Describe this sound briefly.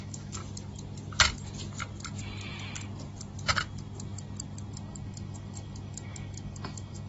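Antique key-less pocket watch in a silver hunter case ticking quickly and evenly, with a few louder clicks as the case is handled. A steady low hum runs underneath.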